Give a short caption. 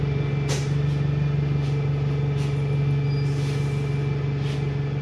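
Wright StreetLite single-deck bus heard from inside the cabin: the diesel engine note dips, climbs as it pulls and holds, with a faint high whine rising and falling with it.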